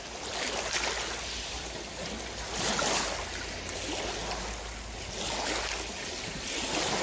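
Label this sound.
water splashing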